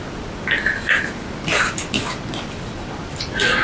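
Plastic mustard squeeze tubes and their screw caps being handled: a few faint clicks and short rustles spread through, with a longer rustle near the end.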